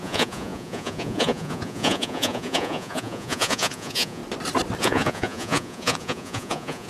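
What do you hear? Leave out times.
Irregular metallic clinks, clicks and clatters of an old enamelled gas range's parts and hand tools being handled during repair work.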